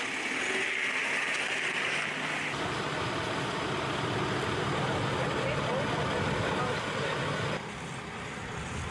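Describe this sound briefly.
Outdoor background of vehicle engines running and indistinct voices.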